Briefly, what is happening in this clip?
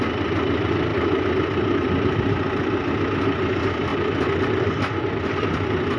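Fiat 640 tractor's diesel engine running steadily while driving, heard from the driver's seat.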